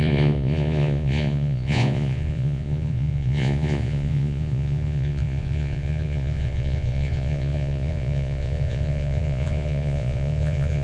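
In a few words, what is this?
car engine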